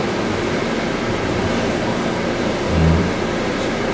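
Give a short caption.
Cabin noise inside a MAZ-103.485 city bus under way: a steady mix of engine and road noise.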